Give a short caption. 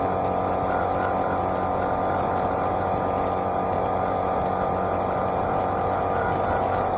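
Outboard motor of an Ankona Shadow Cast 16 skiff running at a steady high-speed pitch on a full-speed run, with water rushing and spraying along the hull.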